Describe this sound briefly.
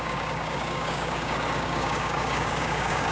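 Case 970 tractor's diesel engine running steadily at idle. The sound grows louder and fainter a couple of times as it is heard from different points around the tractor.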